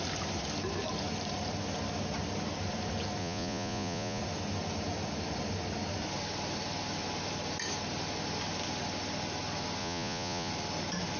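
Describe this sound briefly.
A steady kitchen hiss.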